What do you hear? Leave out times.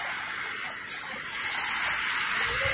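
Steady rushing of river water along the shore: an even hiss with no single event standing out.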